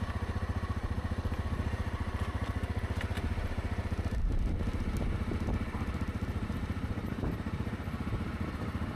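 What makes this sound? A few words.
ATV engine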